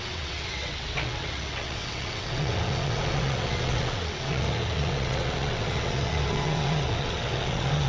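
Forklift engine working under load as it pushes a heavy recovery truck, its low note rising and falling with the throttle and getting louder about two and a half seconds in.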